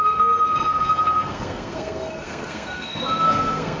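A tram running on its rails with a rumble, its steel wheels squealing in long steady high tones: one strong squeal that fades about one and a half seconds in, and another near the end.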